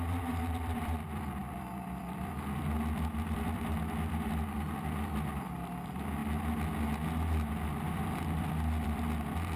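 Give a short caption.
F450 quadcopter's four brushless motors and propellers buzzing in flight, the pitch dipping and rising several times as the throttle changes.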